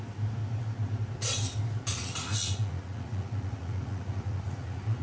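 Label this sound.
spoon and pot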